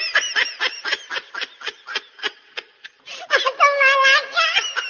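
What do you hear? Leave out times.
People laughing: a fast run of ha-ha laughs.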